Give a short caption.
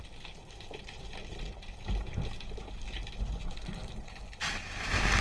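Underwater ambience picked up by a camera below the surface: a low, uneven rumble of moving water with a faint hiss.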